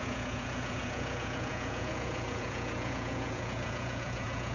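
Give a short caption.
Diesel engine of a 2006 Massey Ferguson 5475SA tractor idling steadily.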